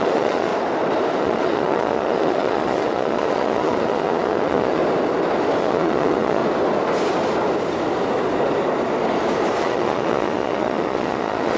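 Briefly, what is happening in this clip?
New York City subway train (the No. 6 Lexington Avenue local) running through a tunnel, heard from inside the car: a loud, steady rumble of wheels on rail.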